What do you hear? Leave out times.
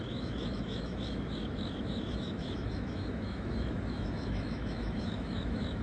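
Insects chirping steadily in rapid, regular pulses.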